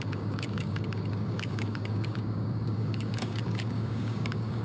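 Baitcasting reel cranked in short turns while a topwater frog is walked, giving irregular sharp clicks and ticks a few times a second over a steady low hum.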